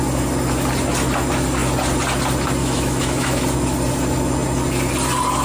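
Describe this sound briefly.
A kitchen tap runs water over strawberries in a bowl in the sink, with light knocks of the bowl against the sink.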